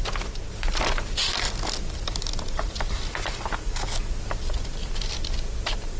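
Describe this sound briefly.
Sheets of paper rustling and crackling as they are picked up and handled.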